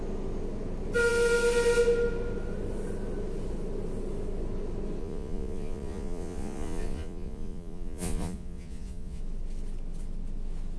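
Madrid Metro Serie 5500 train running, a steady rumble heard from on board, with a short whistle blast of about a second near the start. About eight seconds in comes a sharp knock, then a few lighter clicks.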